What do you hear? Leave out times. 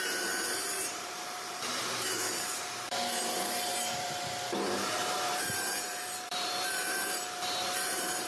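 Table saw running with a steady whine from its spinning blade, making a dozen or so short cuts one after another as angled V-notches are cut into an old railway-sleeper timber; each pass is a brief burst of noise over the whine.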